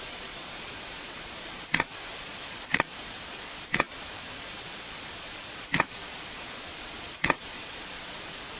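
Five computer mouse button clicks, each a sharp double click-clack, about one and a half, two and a half, three and a half, five and a half and seven seconds in, over a faint steady hiss.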